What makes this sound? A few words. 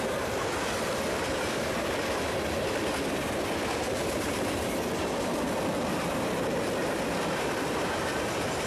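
freight train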